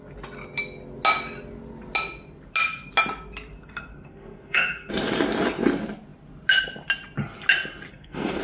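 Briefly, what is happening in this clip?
Metal spoon and chopsticks clinking again and again against ceramic bowls and a glass, each clink ringing briefly, with broth being slurped from a lifted bowl.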